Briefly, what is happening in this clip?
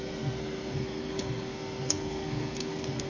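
Pliers twisting and pulling 3D-printed plastic support material out of a fidget spinner's bearing hole: a few scattered clicks.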